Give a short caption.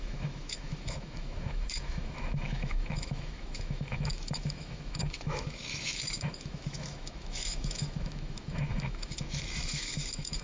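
Via ferrata carabiners clinking and scraping on the steel safety cable as a climber moves along it.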